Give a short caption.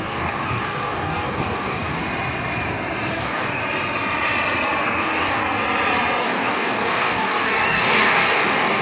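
Twin-engine passenger jet flying low overhead on landing approach, its landing gear down. The steady engine roar grows gradually louder, with whining tones that slide in pitch as it passes.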